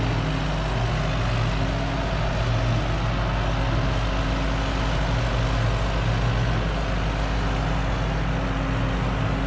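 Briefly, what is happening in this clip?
Ford 5610 tractor's four-cylinder diesel engine running steadily at close range, pulling a feed wagon along the cattle feed passage.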